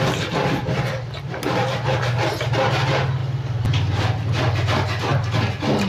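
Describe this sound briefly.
Close-miked hand-eating sounds: fingers mixing and squeezing rice with sambal and tearing fried chicken, alternating with chewing and lip smacks, as an irregular run of wet clicks and rubs.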